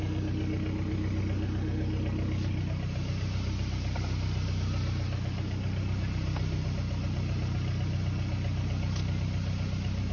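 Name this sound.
boat engine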